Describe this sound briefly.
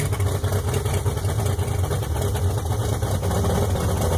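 Mercury Bridgeport V6 two-stroke outboard running with its cowling off, idling steadily.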